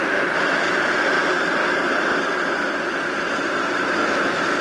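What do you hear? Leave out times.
Steady engine drone with a hiss over it, holding the same pitch throughout, on a hovercraft's car deck.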